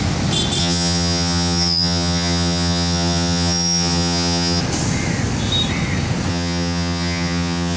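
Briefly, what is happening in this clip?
Steady low rumble of idling vehicle engines.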